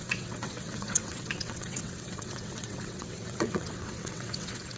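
Calzones deep-frying in hot canola oil: a steady bubbling sizzle dotted with many small pops and crackles.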